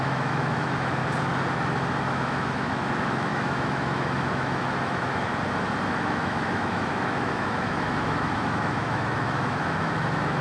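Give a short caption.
Steady vehicle engine and road noise.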